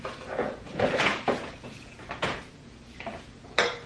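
A few short bursts of rustling and light knocks as a hand rummages through folded paper slips in a glass jar and then unfolds one.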